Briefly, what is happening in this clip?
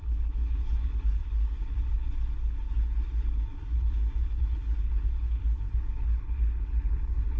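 A car running at speed, heard from inside the cabin: a steady, loud low rumble of engine and road noise, with a faint steady whine above it.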